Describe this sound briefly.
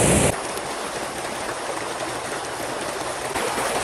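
Mountain stream rushing over rocks.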